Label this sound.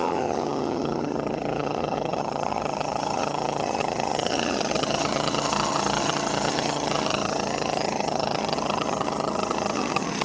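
chainsaw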